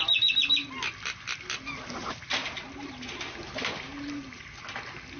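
Rural field ambience with birds calling: a quick run of five high notes about half a second in, over a low short call that repeats roughly once a second. The sound cuts off just before the end.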